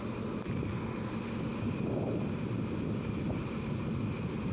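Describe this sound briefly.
Class 43 HST diesel power car running into a station.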